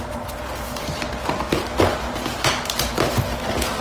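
Paper rustling and crackling as a present's wrapping and a card envelope are opened by hand. A scattering of short, crisp crinkles, the loudest about two to three seconds in.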